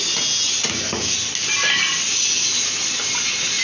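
Meat cleaver chopping mutton pieces on a wooden log block: several sharp chops in the first half, over a steady hiss.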